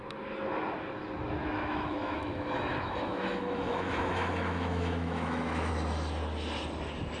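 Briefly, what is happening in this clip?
Low-flying fixed-wing aircraft passing over.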